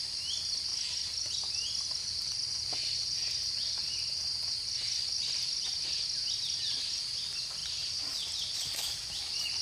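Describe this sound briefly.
Steady, high-pitched outdoor insect chorus of crickets or similar insects.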